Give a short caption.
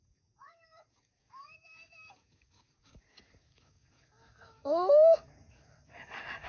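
Mostly quiet outdoor air with a few faint distant calls.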